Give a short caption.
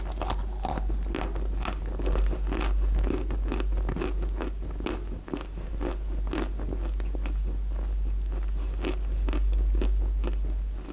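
A lump of White Turkestan chalk bitten into and chewed close to the microphone: many sharp, dry crunches in quick succession.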